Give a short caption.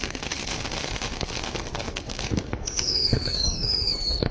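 Fireworks going off all around, with scattered bangs and crackling throughout.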